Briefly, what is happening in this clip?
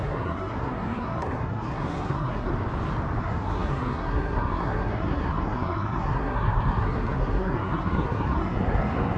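Steady rushing outdoor background noise, heaviest in the low end and growing a little louder over the stretch.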